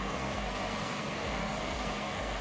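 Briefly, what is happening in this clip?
Farm tractor's diesel engine running steadily while its front loader handles straw bales.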